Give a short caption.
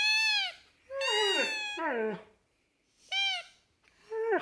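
Siberian husky vocalising in about five whining "woo" calls that rise and fall in pitch, the third longer and sliding downward.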